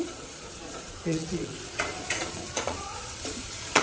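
Chopped onions sizzling as they fry in a pan and are stirred, with a few sharp clicks about halfway through.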